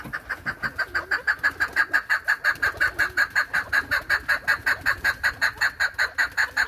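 Chukar partridge calling: a fast, even run of short clucking 'chuk' notes, about six a second, kept up for some seven seconds.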